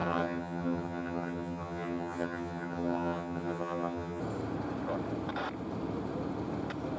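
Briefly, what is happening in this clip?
Loud, steady rumble and hum at a fully involved box-truck fire, with distant voices calling out now and then.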